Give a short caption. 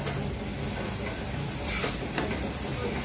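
Wooden spatula stirring and scraping a thick poppy-seed masala paste around a kadai as it fries and sizzles in a little oil, the masala now well fried.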